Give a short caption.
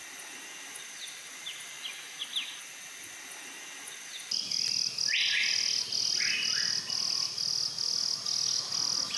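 Forest ambience: an insect's high buzz in a fast, even pulse.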